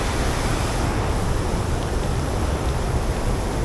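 Loud, steady rushing of dam outflow water churning through the spillway, with a low rumble underneath.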